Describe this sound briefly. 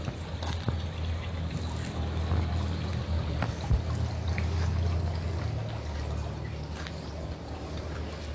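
Water trickling and splashing steadily from an inlet pipe into a concrete fish tank, with small scattered drips and splashes.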